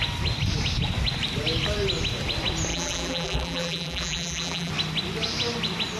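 Birds calling: a steady, rapid chirping at about six notes a second, with scattered short calls over it and a low rumble about a second in.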